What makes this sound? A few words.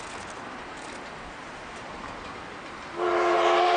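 steam whistle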